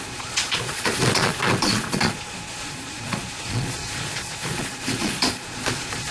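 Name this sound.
handling noise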